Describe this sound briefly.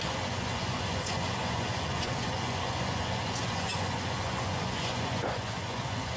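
Kitchen knife cutting squid on a plastic cutting board, with about half a dozen light taps of the blade on the board. A steady low rumble runs underneath.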